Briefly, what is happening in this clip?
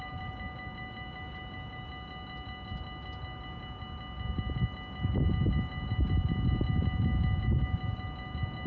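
Dutch level-crossing warning bell ringing steadily while the barriers lower and stay closed, the signal that a train is approaching.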